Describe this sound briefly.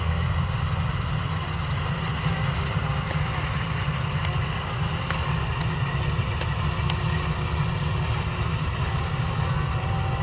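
Kubota DC-93 rice combine harvester's diesel engine running steadily as the machine cuts and threshes the crop, a deep continuous drone.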